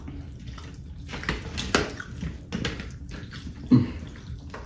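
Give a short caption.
Bare hands mixing rice and fish curry on steel platters and eating: wet squishing with irregular clicks and taps of fingers against the metal plates, a few of them louder.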